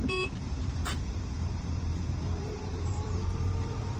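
Tesla Model 3 power trunk closing on command from a phone: a short beep about a third of a second in, a click about a second in, then a faint steady motor whine from the lid's strut motors as the lid lowers.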